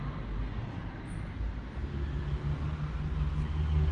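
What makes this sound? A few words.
motor vehicle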